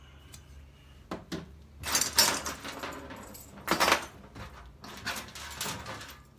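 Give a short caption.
Irregular clatter and knocks of hard objects being handled inside a grey plastic storage crate, coming in clusters, with the crate's folding plastic lid flaps being shut.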